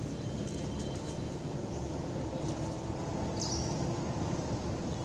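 Steady low outdoor rumble with a few faint high chirps and one short, high squeak about three and a half seconds in.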